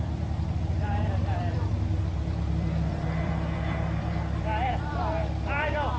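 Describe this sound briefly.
A steady low engine drone.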